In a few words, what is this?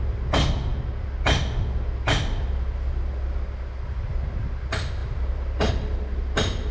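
truck engine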